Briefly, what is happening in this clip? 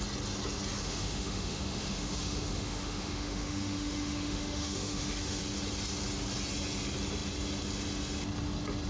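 Beef mince frying in oil with tomato-onion masala in a pot, sizzling steadily while it is stirred and browned (the bhuna stage), over a steady low hum.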